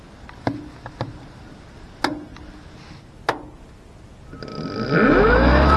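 Switches clicking a few times, then an electric direct-drive mower blade motor spinning up: a whine that rises in pitch with a rush of air and grows loud near the end.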